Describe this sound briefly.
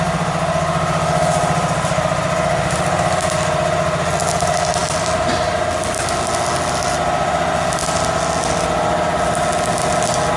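Arc welding on a truck bed's steel floor plate.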